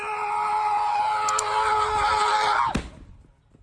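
A long, loud scream held on one slightly falling pitch for nearly three seconds, then sliding sharply down and cutting off.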